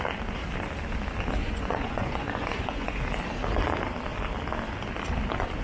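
Drizzle pattering on an umbrella in scattered, irregular drops, with footsteps on wet pavement over a steady low city rumble.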